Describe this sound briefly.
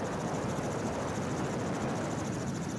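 Helicopter heard from aboard, a constant drone of rotor and engine that holds steady throughout.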